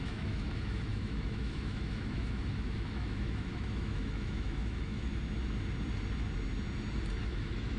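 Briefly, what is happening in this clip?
Steady cabin noise inside a Boeing 737-800 airliner: an even, deep rumble with faint steady tones above it.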